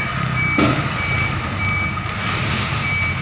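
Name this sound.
reversing alarm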